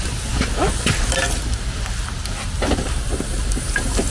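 Scattered light clicks and crackles from a wood fire in a metal fire pit, with small knocks as hot coals are set on a cast-iron Dutch oven lid with fire tongs.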